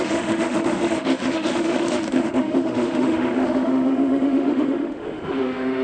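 1967 Vollstedt 67B Indy race car engine running hard under way, its note wavering with the throttle. The pitch dips slightly about five seconds in, then holds steady.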